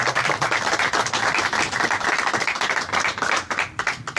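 A small group clapping hands in applause for a few seconds, dying away just before the end.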